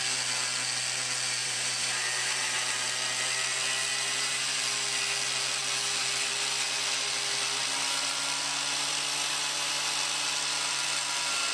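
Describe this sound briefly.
A few knocks and clicks of handling.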